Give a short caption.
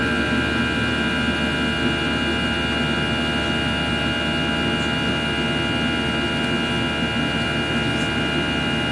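Cabin noise of a Boeing 737-800 in its climb after takeoff: the CFM56-7B turbofan engines give a steady rushing drone with several steady high whining tones above it, heard from inside the cabin.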